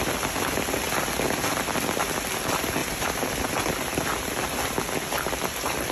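Steady rain falling, with many individual drops ticking sharply and irregularly close by.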